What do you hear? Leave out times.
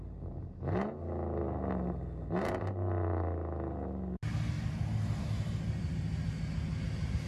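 A Ram 1500's 5.7 L Hemi V8 through a straight-piped dual exhaust with mufflers and resonators deleted, heard at the tailpipe: idling, with five quick throttle blips that each rev up sharply and fall back to idle.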